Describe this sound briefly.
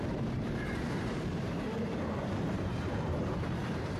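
Double-stack intermodal freight train's well cars rolling past at track speed: a steady, loud rumble and clatter of steel wheels on the rails.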